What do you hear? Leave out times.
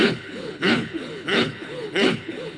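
Men chanting zikir together in a rhythmic breathing chant.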